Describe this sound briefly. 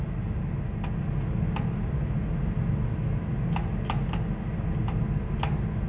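Steady low machinery and ventilation hum on a ship's bridge.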